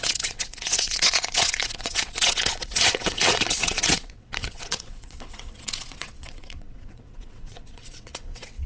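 Foil wrapper of a Japanese Pokémon card booster pack crinkling and tearing open for about four seconds, then lighter rustles and clicks as the cards are handled.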